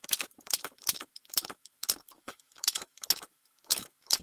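Handheld craft paper punch working through metallic mirror cardstock, punching out tiny flowers: a quick string of sharp plastic-and-metal clicks, two or three a second.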